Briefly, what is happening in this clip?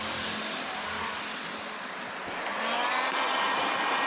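Electric heat gun running, its fan blowing with a motor whine, used to warm tint film on a car headlamp.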